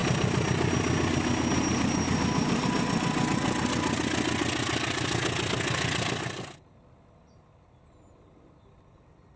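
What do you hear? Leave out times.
KAI diesel locomotives and trains heard across several cuts: a steady engine and rail rumble.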